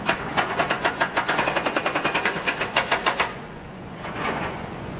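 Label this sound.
hydraulic breaker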